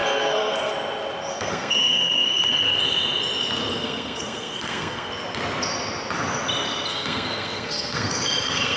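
Echoing sports-hall sound of a basketball game in play: a ball bouncing on the hardwood court, with players' shouts.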